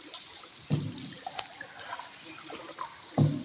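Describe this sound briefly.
Wooden paddle strokes of a paddled tour boat in water.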